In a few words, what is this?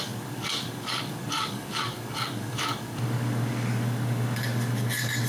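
metal clicks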